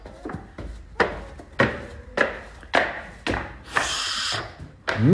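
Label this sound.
footsteps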